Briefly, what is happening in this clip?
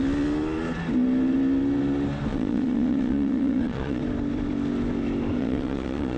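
KTM 300 XC-W two-stroke dirt bike engine under way at trail speed.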